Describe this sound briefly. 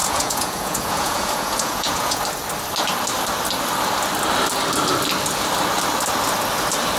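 Water sprayed down like a heavy downpour, pattering steadily on a PVC motorcycle duffle bag and wet stone paving.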